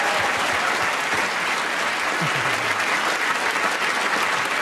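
Studio audience applauding, a steady dense patter of many hands clapping.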